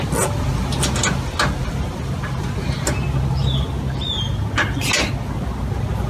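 Scattered clicks and knocks of a car radiator and its mounting grommets being shifted and seated into place by hand, with one sharper knock about five seconds in, over a steady low hum.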